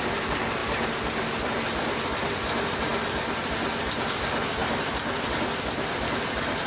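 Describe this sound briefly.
Corrugated-carton flexo printer-slotter-die-cutter running in production, sheets feeding one after another through its print and die-cutting rollers. It makes a fast, even mechanical clatter over a steady hum.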